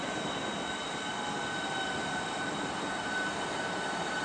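Class 395 Javelin electric multiple unit rolling into the platform: a steady rushing running noise with a steady high-pitched whine that starts about a second in.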